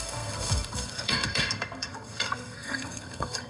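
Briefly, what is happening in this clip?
Large kitchen knife cutting a toasted grilled cheese sandwich on a ceramic plate, with several sharp clinks and scrapes of the blade on the plate.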